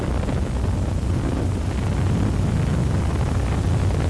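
Steady low rumble and hum with a faint even hiss.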